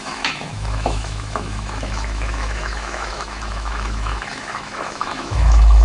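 Thick tomato-based chicken stew simmering in a pan and being stirred with a wooden spoon: soft bubbling with scattered light clicks. A low rumble runs under most of it and gets loud near the end.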